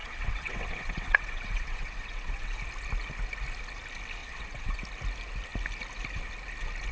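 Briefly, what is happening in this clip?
Shallow river water flowing steadily over a gravel and cobble bed.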